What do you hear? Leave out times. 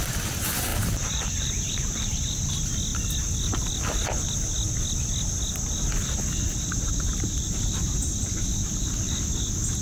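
Steady high-pitched chorus of summer insects.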